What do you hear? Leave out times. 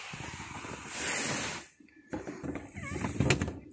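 Irregular sharp plastic clicks, taps and short rustles from fingers handling an Audi A4 B8's overhead interior light housing and pressing a T10 wedge LED bulb into its socket.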